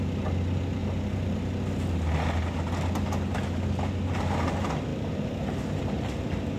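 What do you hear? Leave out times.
Heavy demolition machinery running steadily on its diesel engine.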